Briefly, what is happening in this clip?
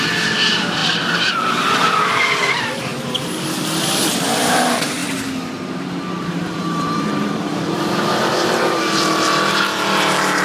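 Car engine held at high revs, rising and falling, while the driven tyres spin and screech on the tarmac in a smoky burnout.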